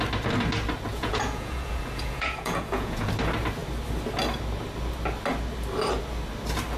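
Irregular metal clinks and light knocks of hand tools working on a rusty Curtis air compressor cylinder on a workbench, some with a short ring, over a steady low hum.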